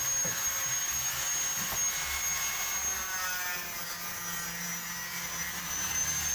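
Angle grinder with an abrasive disc grinding the edge of a fibreglass frame rib. It gives a high steady whine over a rough grinding hiss, and the whine sags briefly in pitch about six seconds in as the disc bites.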